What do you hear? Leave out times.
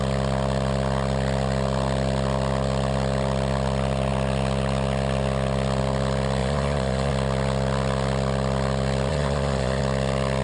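Walter Minor 4-III inverted four-cylinder air-cooled aircraft engine running steadily with its propeller turning.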